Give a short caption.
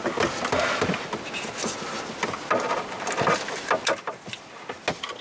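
Car stereo wiring harness being handled: cables rustling, with several sharp clicks of plastic plug connectors being fitted together.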